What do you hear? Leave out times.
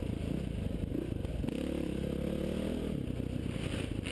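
KTM 530 XC-W dirt bike's single-cylinder four-stroke engine running under constant throttle changes, its revs rising and falling over rough ground.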